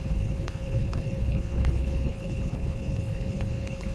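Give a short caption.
A steady background hum made of two held pitches, a middle tone and a high whine, over a low rumble, with a few faint scattered clicks.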